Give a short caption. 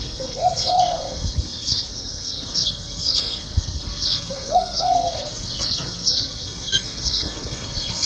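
Birds calling outdoors.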